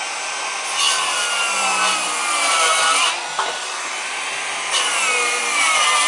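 Bosch GKS 185-Li cordless brushless circular saw, fitted with a Standard for Wood blade, running with a steady high whine and cutting through 4 cm thick MDF in two loud stretches, about a second in and again about five seconds in. The whine drops in pitch while the blade is in the board, as the motor takes the load.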